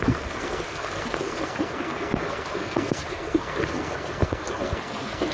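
River water running steadily, with a few sharp clicks, the loudest about two and a half seconds in.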